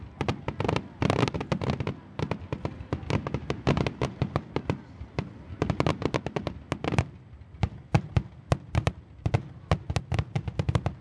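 Fireworks finale: a rapid, unbroken barrage of shell bursts and crackling bangs, several a second.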